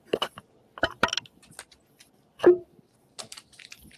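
Metal rings being handled, clicking against each other and against long fingernails: a handful of short, sharp clicks, the loudest nearly three seconds in.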